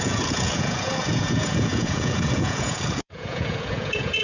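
Street traffic with vehicle engines running. The sound drops out briefly about three seconds in, and a few short sharp clicks come a little after four seconds.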